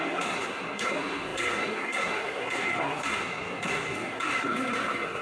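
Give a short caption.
Engine assembly hall ambience.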